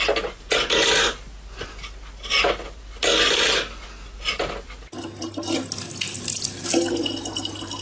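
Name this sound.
metal bowl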